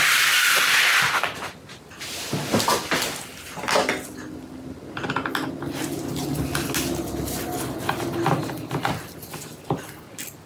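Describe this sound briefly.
A large laptop slid and turned on a wooden tabletop.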